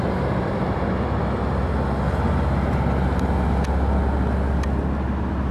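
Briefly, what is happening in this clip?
Red SBB electric locomotive hauling double-deck passenger coaches approaching round a curve.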